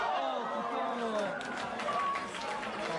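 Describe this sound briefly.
Several people shouting and calling out over one another on a football pitch, loud cries rising and falling sharply in pitch.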